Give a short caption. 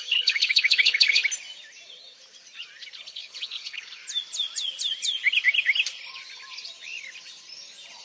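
Songbirds singing.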